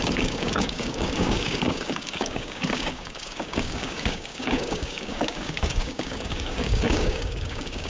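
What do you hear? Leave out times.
Mountain bike riding over a rough trail: tyres running over stones and gravel, with frequent sharp clicks and rattles from the bike.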